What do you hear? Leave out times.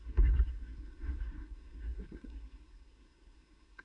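Close handling noise of a match angler working a carbon fishing pole and his tackle on the seat box: rustling, bumps and a low rumble on the microphone, with several sharp knocks.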